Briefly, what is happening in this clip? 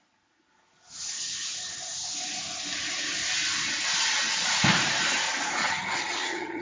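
Steady airy hiss with a faint hum from a CNC nesting machine at standstill, its spindle being jogged into place.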